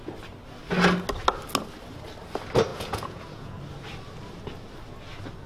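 A few knocks and clicks from parts being handled on a wooden sewing-table top, a cluster about a second in and another near three seconds in.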